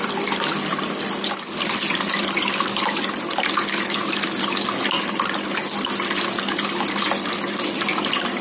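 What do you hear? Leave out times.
Water from a small cement tabletop waterfall fountain trickling down its stepped tiers into a pebble-lined basin: a steady splashing with many small drips.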